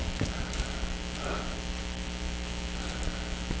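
Steady electrical mains hum, with a few faint ticks scattered through it.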